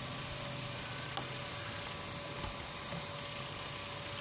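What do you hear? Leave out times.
Insects trilling in a steady, high, thin tone, and later chirping in an even pulse, with a few sharp clicks.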